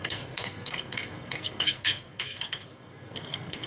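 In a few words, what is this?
plastic bag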